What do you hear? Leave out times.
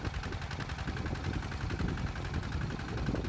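Hinota HG Gold 155 DI walking tractor's single-cylinder diesel engine chugging steadily under load as it pulls a disc plough through sandy soil.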